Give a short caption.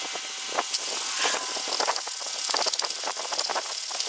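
Hand file rasping back and forth on the aluminium of a Minarelli scooter crankcase, widening the intake reed opening so larger KX85 reeds will fit; a long run of irregular, scratchy file strokes.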